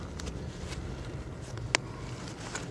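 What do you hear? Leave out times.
Parachute nylon rustling and crumpling as it is stuffed by hand into a kit bag, over a low steady rumble.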